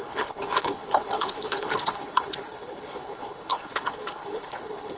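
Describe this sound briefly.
Typing on a computer keyboard: quick key clicks in three short runs.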